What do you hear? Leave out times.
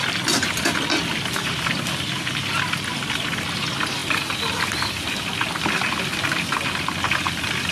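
Skin-on pork deep-frying in a pot of hot oil: a dense, steady crackle and sizzle.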